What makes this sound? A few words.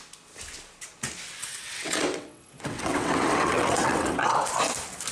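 dog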